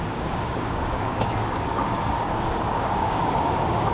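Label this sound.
traffic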